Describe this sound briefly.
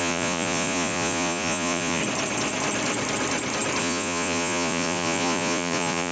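Automatic tall-fold napkin paper folding machine running with a fast, even mechanical rhythm.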